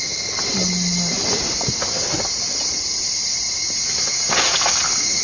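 Steady high-pitched chorus of insects buzzing, with a short low hum about half a second in.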